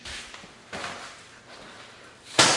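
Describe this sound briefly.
Metal tools and parts handled while draining a dirt bike's oil.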